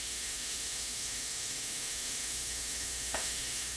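Asparagus pan-roasting in a hot skillet, a steady frying sizzle. One light click a little over three seconds in.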